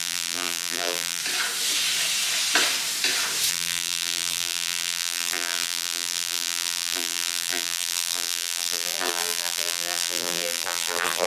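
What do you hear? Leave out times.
Minced beef, diced potato and carrot sizzling in a wok while a wooden spatula scrapes and knocks against the pan in many quick strokes.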